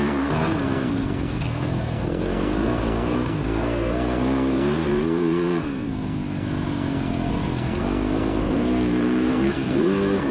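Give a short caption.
2024 Yamaha YZ450F's single-cylinder four-stroke engine under hard riding on a dirt track.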